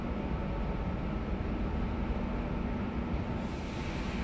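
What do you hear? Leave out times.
Madrid Metro Serie 2000 electric train running into an underground station over a steady low rumble, with a high-pitched metallic squeal from its running gear.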